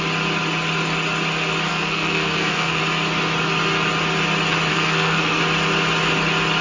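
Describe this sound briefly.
Woodworking table saw running steadily with a constant motor hum and whine.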